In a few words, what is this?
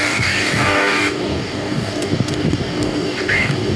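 router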